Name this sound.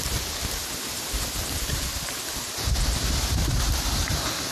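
wind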